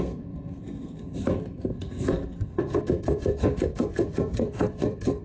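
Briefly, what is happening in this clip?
Kitchen knife cutting a carrot on a wooden cutting board. Single chops come first.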